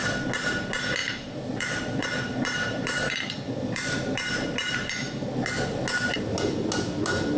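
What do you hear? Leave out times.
Hand hammer striking a red-hot steel bar on an anvil in quick runs of blows with short pauses between them. The anvil rings with a clear tone after each strike.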